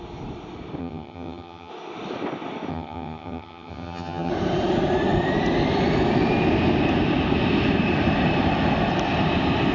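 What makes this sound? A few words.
jet engine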